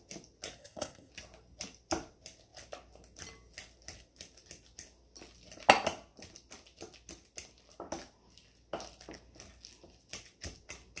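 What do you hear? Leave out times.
Metal fork mashing overripe plantains in a glass bowl.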